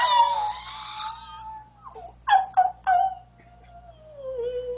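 Baby vocalising in high-pitched squeals and cries: a squeal at the start, a few short cries about two and a half seconds in, then a long cry sliding down in pitch.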